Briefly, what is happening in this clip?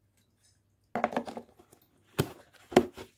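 Handling noise.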